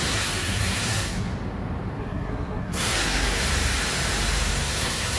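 Steady background hiss with no speech; the hiss thins out for a second or so a little over a second in, then returns.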